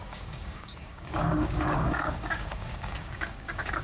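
A baby monkey's short call, lasting about a second, a little over a second in, over a faint low background rumble.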